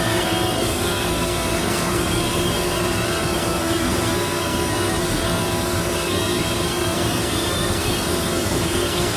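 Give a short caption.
Thickness planer running steadily with a dust collector while a walnut board feeds through its cutterhead.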